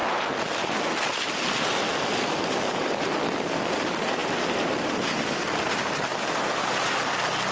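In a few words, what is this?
ATV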